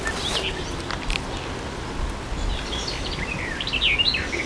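Small birds chirping, a quick run of short rising and falling chirps in the second half, over a faint steady outdoor background hiss.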